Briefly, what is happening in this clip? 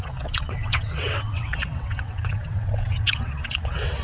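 A person chewing braised pork leg close to the microphone: irregular wet clicks and smacks of the mouth over a steady low hum.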